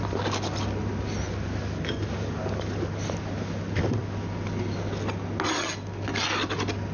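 Light knocks and clinks of a kitchen knife and dishes on a cutting board as apple slices are handled, with two short scraping rustles a little past halfway, over a steady low hum.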